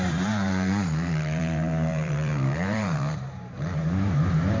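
Motocross dirt bike engine revving hard through a turn, its pitch rising and falling with the throttle and gear changes. About three and a half seconds in the throttle shuts off briefly, then the engine revs up again.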